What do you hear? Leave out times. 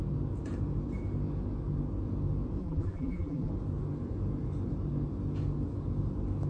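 A steady low rumbling hum with a slow pulsing beat, a few faint clicks over it.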